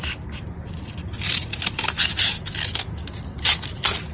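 Scissors cutting through a cardboard paper towel tube, two layers at once: several short snips in clusters, with a sharp click just after four seconds in, the loudest sound.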